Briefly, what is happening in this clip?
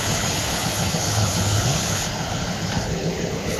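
A steady rushing hiss.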